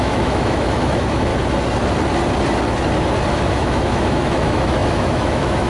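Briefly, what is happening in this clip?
Steady drone of a semi-truck's diesel engine and road noise inside the cab while cruising on the highway.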